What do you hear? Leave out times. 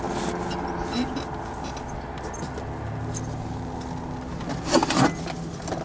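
Handling noises inside a parked light aircraft's cabin, engine off: scattered clicks, knocks and rustling as cockpit fittings such as the sun visor and door are touched, over a steady low hum.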